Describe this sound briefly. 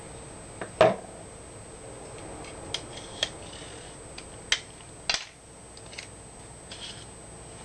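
Small paper being handled and rolled into a blowgun dart: scattered soft paper rustles and crinkles with a few sharp clicks and taps.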